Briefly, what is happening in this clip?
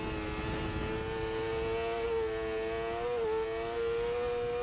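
A 2017 Yamaha YZF-R6's 600 cc inline-four engine at high revs under race riding, its pitch stepping up and down several times with gear changes. A steady rush of wind runs underneath.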